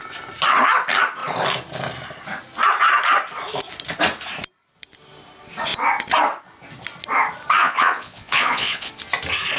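Shih Tzu barking and growling in repeated bouts, a display of food aggression. The sound cuts out briefly a little before halfway through.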